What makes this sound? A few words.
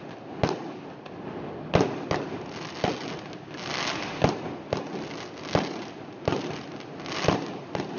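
fireworks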